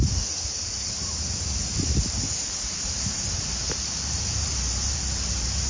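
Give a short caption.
Steady high-pitched hiss of insects.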